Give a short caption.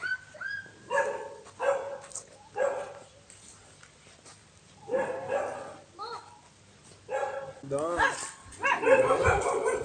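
A young American pit bull terrier gives short barks and whines in separate bursts.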